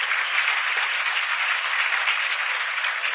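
An audience applauding steadily, a sustained round of many hands clapping, heard on a restored 1967 speech recording.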